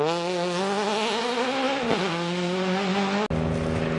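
Citroën C2 rally car's engine accelerating hard away, its pitch rising, with a brief dip about two seconds in as it changes gear, then holding steady. About three and a half seconds in, the sound cuts abruptly to a steady, level engine drone.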